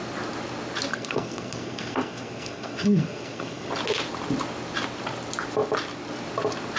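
A metal spoon scooping soft ice cream out of a paper pint carton: scattered small scrapes, squishes and taps, with a short closed-mouth "mm" hum about two and a half seconds in and a sharper tap soon after as the carton is set down on the table.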